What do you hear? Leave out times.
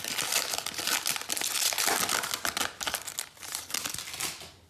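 Panini Prizm basketball card pack's shiny wrapper crinkling and tearing as it is worked open by hand, a stubborn pack that is hard to open.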